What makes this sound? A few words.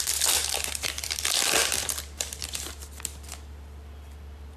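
card pack wrapper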